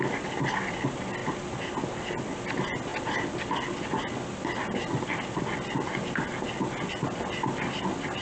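A metal spoon stirring dressing in a small glass bowl: faint, quick, irregular ticks and scrapes of the spoon against the glass.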